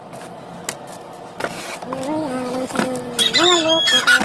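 A rooster crowing: one long, drawn-out call that starts about two seconds in and runs to near the end. Before it come a few light clicks and crinkles of cardboard and plastic packaging being handled.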